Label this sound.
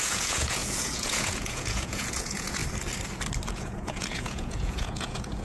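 tissue paper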